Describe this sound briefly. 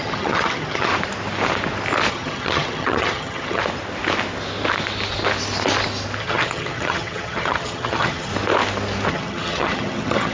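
Footsteps of a person walking along a park path at a steady pace, each step a short crunch. A faint steady low hum runs underneath.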